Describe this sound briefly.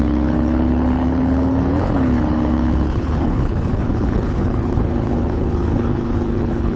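Harley-Davidson Dyna V-twin running steadily at highway cruising speed, heard close from an on-bike mic with constant wind rush.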